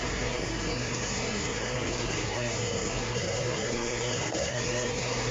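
A hand stirring a gritty potting mix of cat-litter sand, humus and volcanic rock in a plastic bucket, giving faint crunching and scraping over a steady hum, with one small click about four seconds in.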